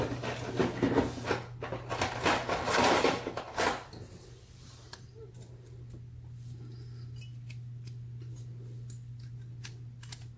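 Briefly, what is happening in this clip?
Small metallic clicks, taps and scrapes from handling a brass euro cylinder lock and a pair of pliers while fitting its retaining clip.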